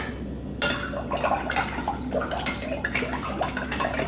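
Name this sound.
spoon stirring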